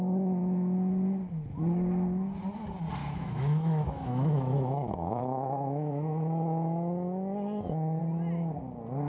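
Rally car engines at high revs on a gravel stage, the note held steady and then dipping and changing pitch several times as the driver lifts and shifts gear through the corner. One car slides past about halfway through.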